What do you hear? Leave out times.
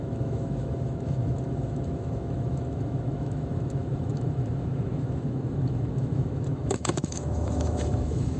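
Car running steadily along a snow-packed road, heard from inside the cabin: a constant low rumble of engine and tyres. A few sharp clicks or rattles cut through it.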